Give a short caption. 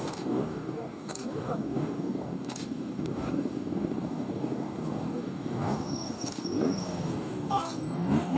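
Trials motorcycle engines revving in short, quick blips, the pitch sweeping up and down as riders work the throttle through an obstacle section, mixed with repeated single-lens-reflex camera shutter clicks.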